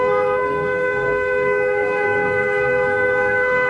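A car horn sounding continuously as one steady two-note chord, over low background noise.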